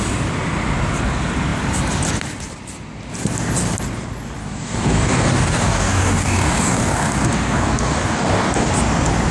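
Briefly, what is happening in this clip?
Road traffic and rolling noise heard from a moving bicycle on a cycle path beside a busy street, with rumble and handling noise on a hand-held phone's microphone.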